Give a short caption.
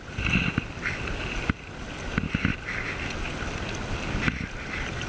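Shallow river water rushing over stones, with wind buffeting the microphone held low over the water.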